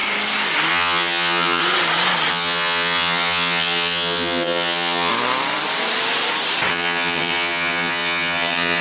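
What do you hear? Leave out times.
Street traffic passing close by: cars driving through one after another, their engines rising and falling in pitch as they pass and pull away, over a steady hiss of tyres on asphalt.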